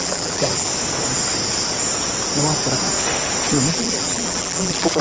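Steady, high-pitched drone of rainforest insects, with faint voices talking underneath about halfway through and near the end.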